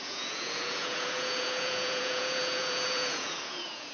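Festool CTMC SYS cordless dust extractor's 36-volt turbine starting up when the button on its Bluetooth remote is pressed. Its whine rises in pitch, runs steadily for about two seconds, then winds down near the end as the motor shuts off.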